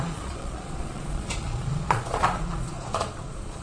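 Several light clicks and taps of the plastic power base and cord of an electric kettle being handled, over a low steady hum.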